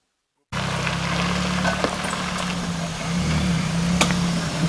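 A brief silence, then a Jeep Wrangler's engine running as it drives slowly over a wooden plank bridge: a steady low hum, with a couple of sharp knocks.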